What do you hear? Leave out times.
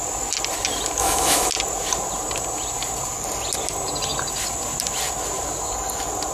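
Pearls clicking against one another as they are picked out of an opened freshwater mussel and dropped into a palm.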